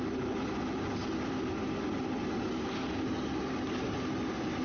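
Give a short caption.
Rotary lead-smelting furnace in operation: the burner firing into the drum and the drum turning give a loud, steady mechanical drone with a low hum, and faint high clicks now and then.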